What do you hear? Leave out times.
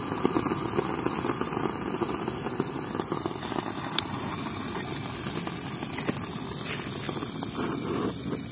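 Steady high-pitched insect chirring over the low hiss of a lit portable gas stove burner.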